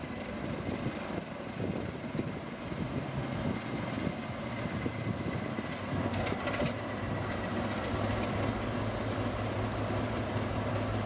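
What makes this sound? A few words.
diesel locomotive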